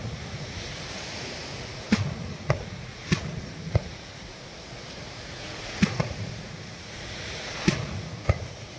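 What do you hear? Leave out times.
Aerial fireworks shells bursting over the water: sharp bangs at irregular intervals, some in quick pairs, with a low rumble after the bigger ones.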